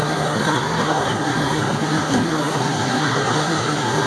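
Haul truck's diesel engine running steadily, heard from inside the cab, a constant low hum under an even mechanical noise.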